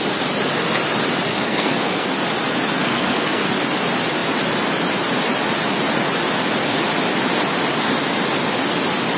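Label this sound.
river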